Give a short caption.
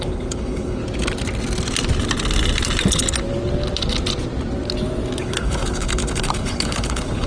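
Hand ratchet clicking in short runs as the battery tray's hold-down nuts are run down and tightened.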